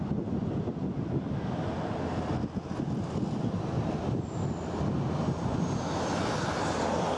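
Wind buffeting the camera's microphone: a loud, unsteady low rush.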